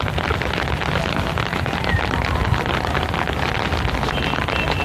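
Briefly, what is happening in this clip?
Steady outdoor noise on a phone microphone with a fine, even crackle throughout and no single clear source.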